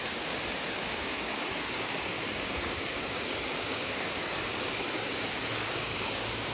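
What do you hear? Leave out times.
Hot spring water cascading over rocks, a steady rush of splashing water.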